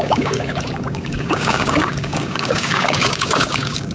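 Water splashing and trickling in small irregular bursts, over a faint steady low hum.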